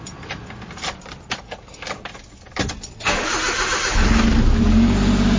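Keys clicking at the ignition, then a short burst of starter cranking about three seconds in, after which the van's engine catches and settles into a steady idle.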